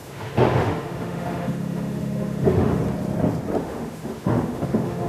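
Thunderstorm: thunder rumbling in three swells over steady rain, with a low steady drone underneath.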